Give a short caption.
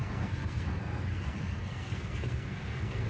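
Freight train of covered hopper cars rolling past on the rails: a steady low rumble of wheels and trucks.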